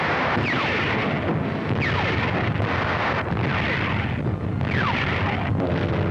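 Artillery barrage on a WWII newsreel soundtrack: a continuous din of gunfire and explosions, with about four steeply falling shell whistles cutting through it.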